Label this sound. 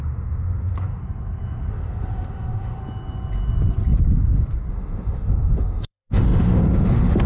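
ATV engine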